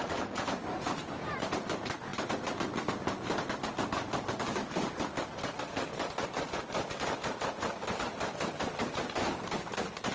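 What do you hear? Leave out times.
Batteria alla bolognese.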